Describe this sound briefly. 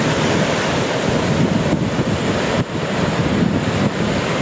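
Sea surf: small waves breaking and washing up a sandy beach in a steady, continuous rush that swells and eases gently, with wind rumbling on the microphone.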